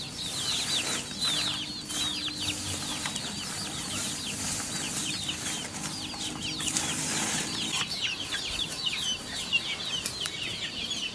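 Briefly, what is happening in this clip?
A flock of free-range chickens calling continuously: many rapid, high, falling peeps and clucks overlapping.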